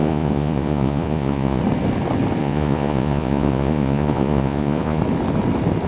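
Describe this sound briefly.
Engine and pusher propeller of a weight-shift microlight trike running steadily in cruise: a constant drone with a faint high whine, mixed with wind rushing past a wing-mounted camera.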